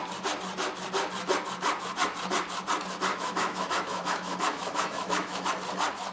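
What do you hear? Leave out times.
Hand backsaw cutting through two wooden boards held together, in quick, even back-and-forth strokes.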